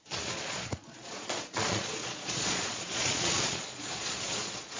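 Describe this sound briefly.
Thin plastic shopping bag rustling and crinkling as it is handled, in uneven stretches with short pauses.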